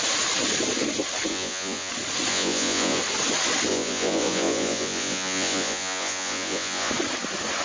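Strong storm wind, about 40 mph with gusts to 60, rushing through palm fronds. It swells and eases in gusts that buffet the microphone, over a steady high hiss.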